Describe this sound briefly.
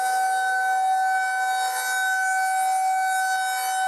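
Rotating pole-mounted outdoor warning siren of a nuclear plant's emergency siren system sounding a loud, steady, unwavering tone during a test, swelling and fading slightly as the horn turns.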